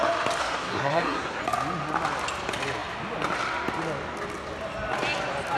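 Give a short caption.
Irregular sharp pops of hard plastic pickleballs striking paddles and the court, over a murmur of background voices.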